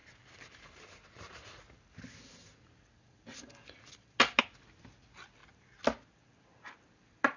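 Soft rustling of a paper towel, then stiff cardstock swatch cards being handled and set down on a tabletop, with a few sharp taps and clicks spaced out over the second half.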